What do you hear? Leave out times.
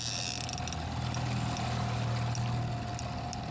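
Boat motor running steadily at trolling speed.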